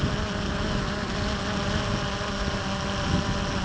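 XK Detect X380 quadcopter's motors and propellers buzzing steadily in flight.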